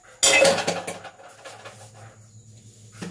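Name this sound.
PVC pipe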